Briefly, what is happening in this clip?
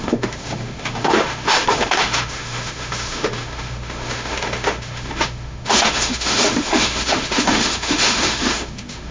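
Wrappers of 2019 Topps Series 2 baseball card packs being torn open and crinkled by hand: an irregular run of crackling rustles broken by sharp clicks.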